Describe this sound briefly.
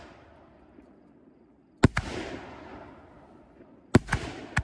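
A string of 5-inch Valhalla canister aerial shells launching and bursting.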